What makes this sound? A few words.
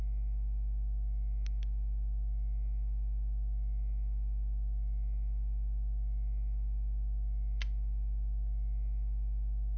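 electrical hum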